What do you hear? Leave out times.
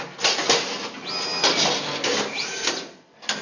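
BUSCH ZFB 32/75 R feed bander running through repeated banding cycles as stacks of cut paper are fed in and banded.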